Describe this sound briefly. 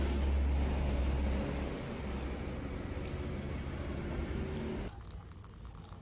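Road traffic passing close by.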